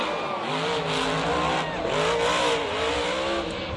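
Monster truck's supercharged engine revving in repeated rises and falls as the truck flips through the air and comes down on its side, over steady crowd noise.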